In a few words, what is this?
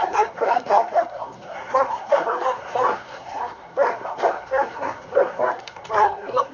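dog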